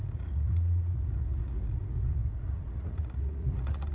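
Steady low rumble of a moving car, heard from inside the vehicle: road and engine noise, with a few faint clicks near the end.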